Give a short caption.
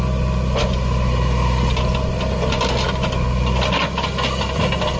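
Diesel engines of a JCB 3DX backhoe loader and a John Deere tractor running, the backhoe working its hydraulics as the rear bucket digs soil.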